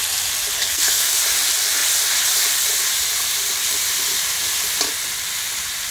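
Spices sizzling in hot oil in a metal kadai as they are fried: ground cumin and coriander with whole spices and dried chillies, stirred with a metal spatula. The sizzle gets louder about a second in, and a single sharp tap comes near the end.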